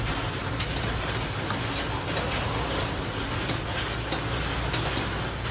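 Pot of chicken hearts, livers and gizzards boiling in water: a steady bubbling hiss with scattered small pops, as the scum foams up in the parboil.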